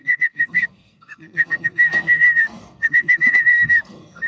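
Whistling at one high pitch, like a bus conductor's signal to a reversing driver. First a run of about eight rapid short blasts, then three longer held blasts, with a fainter low hum underneath.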